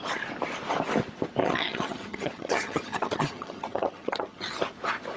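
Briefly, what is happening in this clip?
Sewn fabric purse panel rustling and crinkling as it is turned right side out by hand and its corners are pushed out: an irregular stream of short crackles and rustles.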